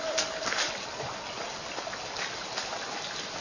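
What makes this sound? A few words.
footsteps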